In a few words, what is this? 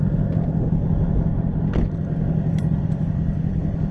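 car engine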